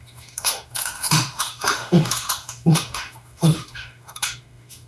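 A string of short, animal-like vocal noises. The four loudest come evenly, about three quarters of a second apart, over a low steady hum.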